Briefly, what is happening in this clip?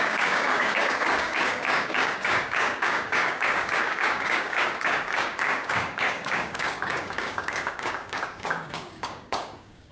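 A roomful of diners applauding.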